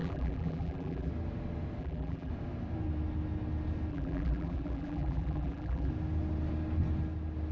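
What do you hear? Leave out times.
Optare Versa single-deck bus running along the road, heard from inside the passenger saloon: a steady low engine rumble with a humming drivetrain note that changes pitch a few times as the bus speeds up and slows.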